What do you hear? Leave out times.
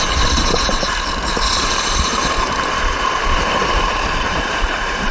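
Penn Fierce 6000 spinning reel being worked against a hooked barramundi: a steady mechanical whir with repeated sharp clicks, over low wind rumble on the microphone.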